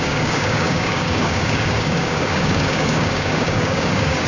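Small narrow-gauge tourist train running steadily along the track, heard from an open carriage: a constant low engine hum over the rumble of wheels on rail.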